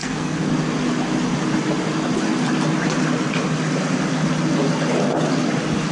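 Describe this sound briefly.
Shallow creek water running and trickling over rocks, a steady rush.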